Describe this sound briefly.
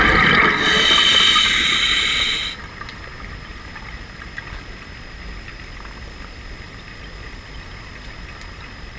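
Scuba diver's breath through a regulator.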